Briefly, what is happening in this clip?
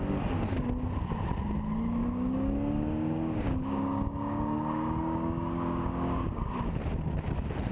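Car engine revving hard under load while drifting, its pitch climbing and dropping several times as the throttle is worked, with tyres squealing as they spin and smoke.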